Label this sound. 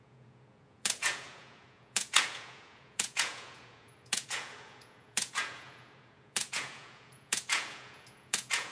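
suppressed pistol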